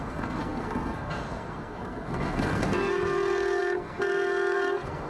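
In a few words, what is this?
truck horn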